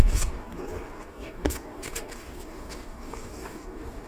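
Balsa wood tail parts handled and fitted together on a building board: a soft knock at the start, then a few light clicks and wood rubbing on wood.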